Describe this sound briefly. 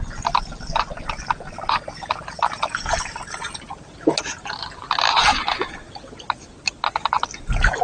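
A buzzbait topwater lure being retrieved across calm water: irregular gurgling and splashing in patches, with scattered sharp clicks throughout.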